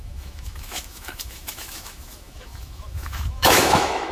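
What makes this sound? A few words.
pistol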